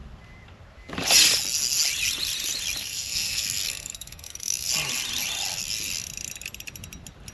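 Fishing reel working while a bass is fought on the line: a whirring, clicking reel mechanism that starts suddenly about a second in, with a quick run of clicks near the end.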